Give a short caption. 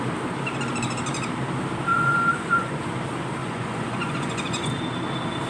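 Pet cockatiels whistling and chirping.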